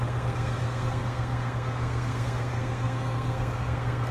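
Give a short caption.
Steady low engine drone with an even hum, unchanged throughout.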